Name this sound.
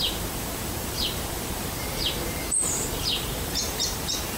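bird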